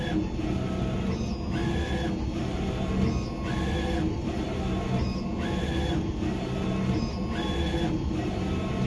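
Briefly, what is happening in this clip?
UV flatbed inkjet printer printing.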